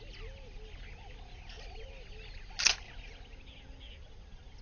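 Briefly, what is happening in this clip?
Birds chirping and calling over a steady outdoor background, with two sharp clicks.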